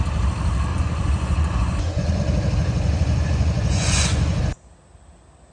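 Diesel freight locomotive passing close, its engine running with a heavy, even throb over rail noise, and a brief hiss about three and a half seconds in. The sound cuts off suddenly about four and a half seconds in, leaving only a faint distant rumble.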